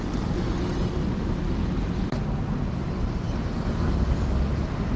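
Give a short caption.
Several buses running and pulling past a busy bus station, mixed with steady road-traffic noise.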